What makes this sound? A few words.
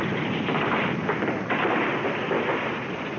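rumbling noise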